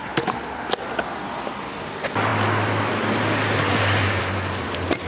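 Stunt scooter wheels rolling over paving slabs, with sharp clicks at the joints. About two seconds in, a louder rolling rush with a low hum starts suddenly, swells and then eases off.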